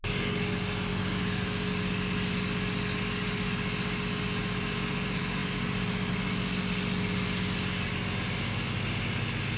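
A steady mechanical hum, like a small motor running, with a low drone and an even hiss that do not change.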